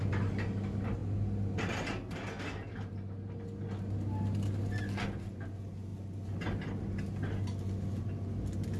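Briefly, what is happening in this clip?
Skid steer engine running steadily, heard from inside the cab, with repeated cracks, snaps and metal clanks as the grapple grabs and crushes tree limbs and brush.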